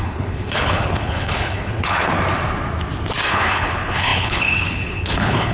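Badminton rackets striking shuttlecocks: about five sharp, echoing cracks at uneven spacing, over a steady low hum of the gym. A brief sneaker squeak on the hardwood floor comes about four and a half seconds in.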